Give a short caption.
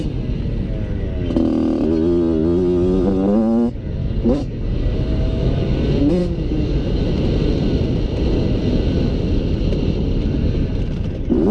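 Motocross bike engine heard from a camera mounted on the bike, revving up and falling back again and again as the rider accelerates, shuts the throttle and shifts around the track, with brief drops where the throttle is chopped.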